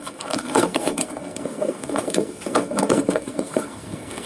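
Plastic food containers being handled: lids pulled off and the tubs set down on wooden floorboards, a run of irregular light clicks and knocks.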